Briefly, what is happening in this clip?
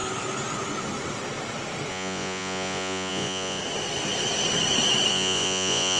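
Class 450 Desiro electric multiple unit pulling away and running past, its traction equipment whining over the noise of the moving train.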